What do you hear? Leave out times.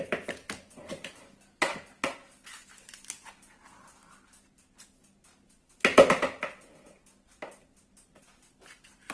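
Cream cheese being spooned from its pack into a plastic mixing bowl: a few short bursts of clattering knocks and scrapes.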